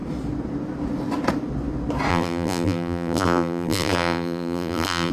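A kitchen knife and a plastic measuring cup clinking and knocking against each other and the counter while flour is leveled off: about five separate light clinks, the loudest a bit past the middle.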